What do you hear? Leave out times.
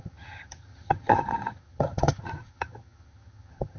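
Irregular light knocks and clicks from hands handling a transmission part and the camera over it.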